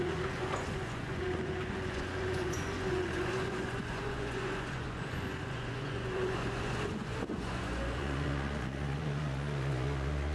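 Parked heavy truck's engine running steadily: a constant low rumble with a steady hum above it, amid city street traffic.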